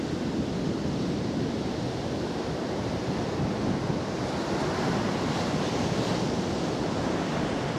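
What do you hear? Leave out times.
Ocean surf breaking on a sandy beach.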